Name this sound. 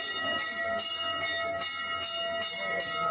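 bell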